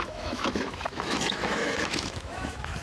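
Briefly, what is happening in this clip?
Plastic parts of an INGCO electric pressure washer being handled as its handle is pushed into the body: a run of light plastic clicks and knocks.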